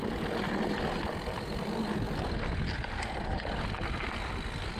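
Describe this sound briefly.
Mountain bike being ridden over rocky dirt singletrack: a steady crunching rumble of tyres on dirt and loose stones, with frequent clicks and rattles from the bike over the rough ground.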